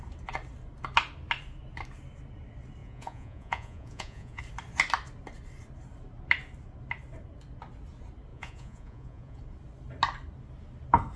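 Wooden spoon scraping thick ground batter out of a steel jar into a steel pot, giving irregular light clicks and taps of wood and metal against the rims. There is a sharper knock near the end.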